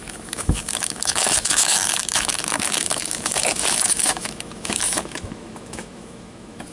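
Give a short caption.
Hockey card pack wrapper being torn open and crinkled by gloved hands.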